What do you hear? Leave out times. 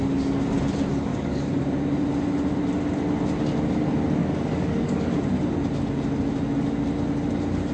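Volvo B10BLE three-axle bus with a ZF automatic gearbox heard from inside the cabin: the engine and gearbox give a steady whine over the running noise.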